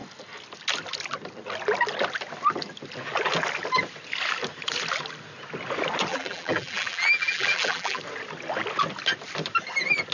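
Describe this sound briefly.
A small boat moving on a lake, with irregular splashes of water and knocks against the hull. There is no engine, and birds chirp now and then.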